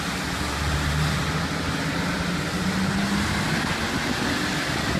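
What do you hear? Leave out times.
Water jetting from a broken fire hydrant with a steady hiss, mixed with passing road traffic.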